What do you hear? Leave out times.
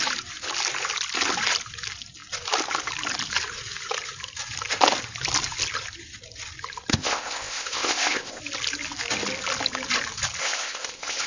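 Wet, crumbly sand-cement chunks broken apart by hand into a basin of muddy water: a gritty crunching and crumbling, full of small clicks, with water trickling and splashing as grains and lumps drop in.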